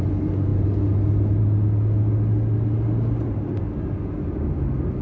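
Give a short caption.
A car's engine and road noise heard from inside the cabin while driving.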